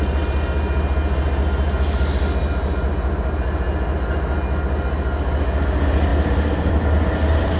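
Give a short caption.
Canadian Pacific GE ES44AC and AC4400CW diesel-electric locomotives moving past together, their engines giving a deep, steady rumble.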